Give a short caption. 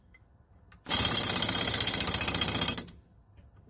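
Pneumatic impact wrench hammering in three bursts, a long one, a shorter one and a brief one, driving a new exhaust stud into a cast-iron exhaust manifold until it seats.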